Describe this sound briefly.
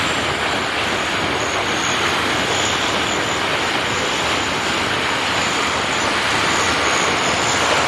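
Scania P440 dump truck's six-cylinder diesel running at steady raised revs with the tipper body raised.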